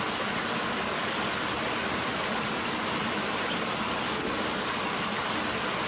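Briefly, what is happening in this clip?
Small forest-stream cascade pouring steadily over rock, a constant rush of water.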